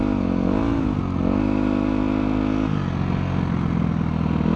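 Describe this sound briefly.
Motocross bike engine running, revved up and down again and again so that its pitch keeps rising and falling over a steady low rumble.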